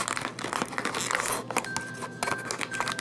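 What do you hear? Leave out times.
Plastic packaging of a toy multipack crinkling and crackling as it is handled and pulled open, a dense run of rapid crackles.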